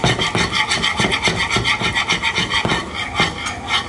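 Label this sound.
whisk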